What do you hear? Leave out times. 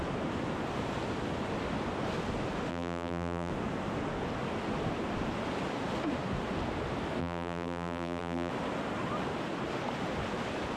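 Steady rush of whitewater river current.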